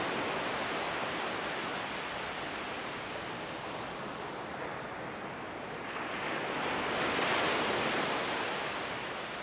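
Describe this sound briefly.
Ocean surf breaking on a sandy beach.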